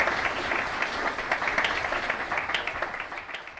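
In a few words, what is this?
applause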